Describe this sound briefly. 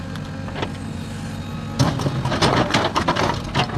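JCB 3DX backhoe loader's diesel engine running steadily under hydraulic work, while its bucket digs and drops rocks.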